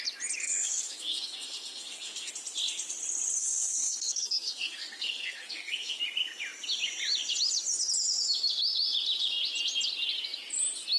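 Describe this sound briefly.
Birds chirping and warbling.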